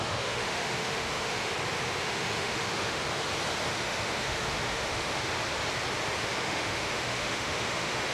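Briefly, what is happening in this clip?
Water pouring over a concrete dam spillway and churning white in the channel below: a steady, even rush.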